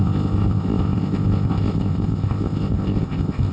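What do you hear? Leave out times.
Steady low rumble of wind and road vibration picked up by a handlebar-mounted GoPro Hero 2 on a bicycle riding over wet pavement.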